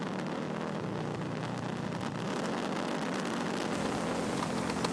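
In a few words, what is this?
skateboard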